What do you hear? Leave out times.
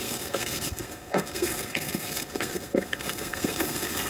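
A cloth rubbing over an oiled wooden side table to wipe off excess Danish oil.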